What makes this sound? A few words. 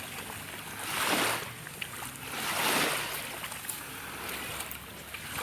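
waves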